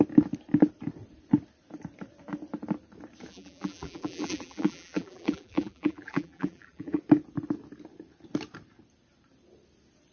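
A run of quick, irregular light knocks and taps, a few a second, stopping about nine seconds in.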